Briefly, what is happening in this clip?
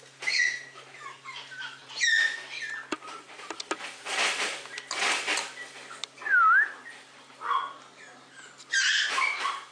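Maltese puppy whimpering and yipping in many short, high calls, two of them quick squeaks that dip and rise, with noisy rustling bursts in between.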